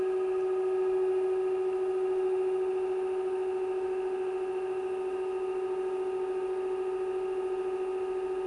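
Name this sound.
hub motor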